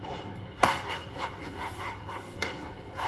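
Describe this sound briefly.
Metal spoon scraping and tapping against a metal baking tray while spreading pasta sauce.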